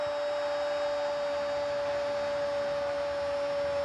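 Commentator's long, held goal cry on one steady pitch over the roar of the stadium crowd.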